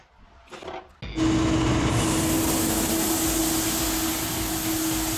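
After a short quiet stretch, a machine starts up suddenly about a second in. It runs steadily as a loud hissing noise with a steady hum through it, and eases off slowly.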